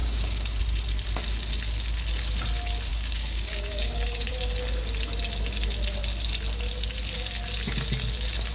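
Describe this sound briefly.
Chunks of tuna frying in hot oil in a wok: a steady sizzle, with a few short taps and scrapes as a spatula turns the pieces.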